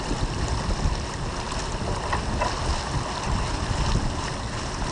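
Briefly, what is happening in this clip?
Wind buffeting the microphone over the steady rush of water along the hull of a sailboat heeled over under sail, a gusty low rumble with hiss on top.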